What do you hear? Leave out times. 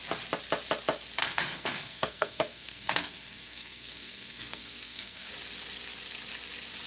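Diced tomatoes, onion and smoked pork sizzling steadily in hot coconut oil in a frying pan while being stirred with a silicone spatula.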